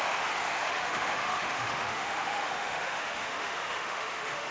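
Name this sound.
crowd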